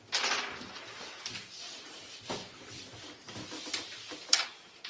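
Wooden carrom coins clicking against each other and on the board as they are handled and set up: about half a dozen separate sharp clacks, spread out.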